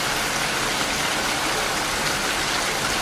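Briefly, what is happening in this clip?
Steady rain falling, an even hiss that runs without a break.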